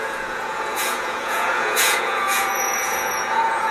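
Tour bus engine running, with its air brakes hissing about one and two seconds in as the bus comes to a stop.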